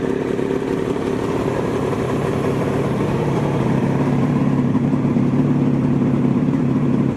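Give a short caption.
Outboard motor running on a stand with its propeller spinning out of the water.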